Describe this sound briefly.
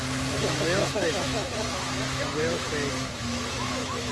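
Rodeo ute's engine held at high revs in a burnout on the pad, wheels spinning in clouds of tyre smoke.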